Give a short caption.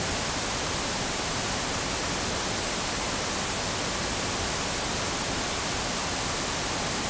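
Analog TV static: a steady, even hiss of white noise, brightest in the high end, with no breaks or changes.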